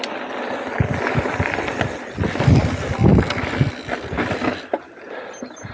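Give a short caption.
Mountain bike rolling over a dirt singletrack.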